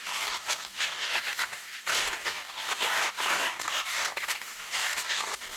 Sound effects > Objects / House appliances
OBJPack Foam
Handling, crushing and tearing expanded polypropylene packaging foam in my hand in a small office environment.